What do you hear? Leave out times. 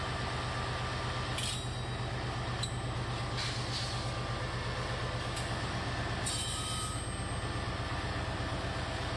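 GE ES44C4 diesel locomotive creeping past at close range, its V12 diesel engine running with a steady low drone.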